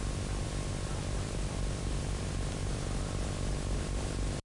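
Steady hiss with a low mains hum from the blank soundtrack of a 1988 video recording, cutting off suddenly to silence near the end.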